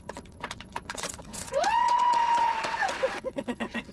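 Stiff clear plastic food packaging being pried open by hand, with a string of crackles and clicks. About halfway through, a loud, high-pitched vocal cry rises, holds for about a second and a half, then drops away.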